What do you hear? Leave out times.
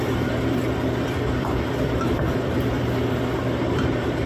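Wooden spatula stirring beans and tomatoes in a stainless steel saucepan, with about eight light, sharp knocks of utensil against pan scattered through, over a steady low hum.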